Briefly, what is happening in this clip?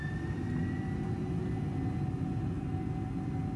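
Boeing 747-400's General Electric CF6 jet engines heard from inside the cabin, spooling up to takeoff thrust.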